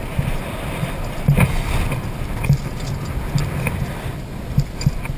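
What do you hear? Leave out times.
Footsteps crunching and thudding irregularly on a loose, rocky path, with small metallic clinks of via ferrata gear.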